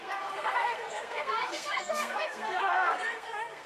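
Several male voices talking over one another: the overlapping chatter of a group of people.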